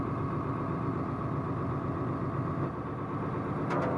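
Truck engine idling steadily, with a short sharp click about four seconds in.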